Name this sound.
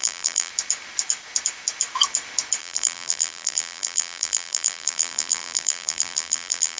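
clicking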